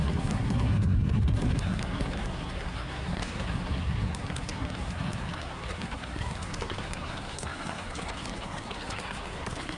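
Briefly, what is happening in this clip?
Steady rain falling, with thunder rumbling.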